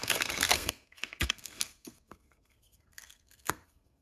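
Foil wrapper of a chocolate wafer block crinkling and tearing as it is peeled open, stopping about a second in. It is followed by a few separate sharp snaps as the block is broken into pieces.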